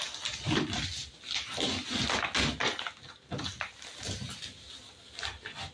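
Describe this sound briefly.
Hands pressing and smoothing duct tape folded over the edge of a plastic sheet: a run of irregular rustles, crinkles and soft rubbing, one after another.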